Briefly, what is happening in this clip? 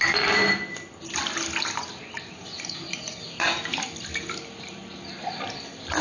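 Water sloshing and splashing in a stainless-steel bowl as glass jars are dipped and rubbed by hand.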